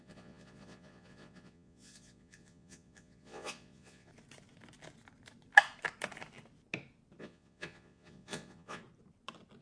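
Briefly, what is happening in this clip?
Lego Technic pieces clicking and tapping as they are handled and fitted by hand.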